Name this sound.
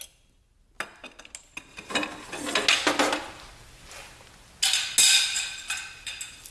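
cordless driver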